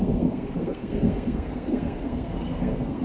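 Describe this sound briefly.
Long rolling thunder from a thunderstorm.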